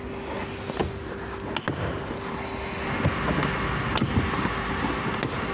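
Plastic door-sill trim panel of an Audi A4 B7 being pried off by hand, its retaining clips letting go in a series of sharp clicks and snaps, amid rustling and scraping of the plastic.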